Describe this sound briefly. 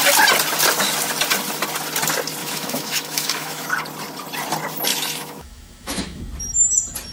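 A class of students getting up from their desks and walking out: scattered shuffling footsteps, light scuffs and knocks of chairs and desks, and paper rustling.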